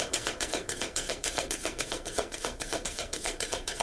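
A deck of tarot cards being shuffled by hand: a quick, even run of light card-on-card flicks, about eight a second.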